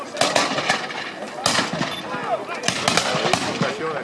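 Black-powder flintlock muskets firing blank charges in a ragged series of about eight sharp shots: a cluster of three near the start, one at about one and a half seconds in, and four more close together in the last second and a half.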